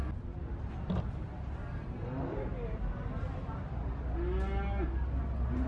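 Javanese cow mooing: a shorter call midway, then a longer one near the end.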